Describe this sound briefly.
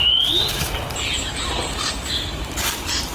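Birds chirping and whistling in repeated short calls, with a few faint knocks scattered among them.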